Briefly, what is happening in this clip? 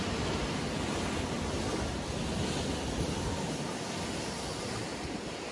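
Rough-sea surf: waves breaking and washing over rocks and against a stone breakwater. It makes a continuous rushing wash with a deep low rumble.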